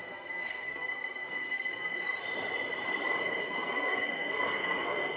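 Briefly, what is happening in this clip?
Linimo 100-series maglev train running with a steady electric whine of several high tones, growing louder.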